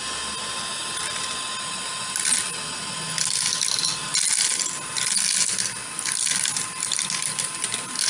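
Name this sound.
plastic beads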